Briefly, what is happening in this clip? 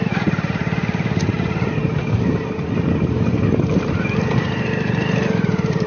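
Small motorcycle engine running as the bike rides along a dirt track, with wind and road noise.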